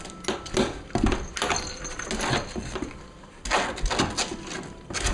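Cavalier King Charles Spaniel puppies scrambling and pawing at a hand, an irregular run of small knocks, scratches and rustles with a sharper knock about half a second in.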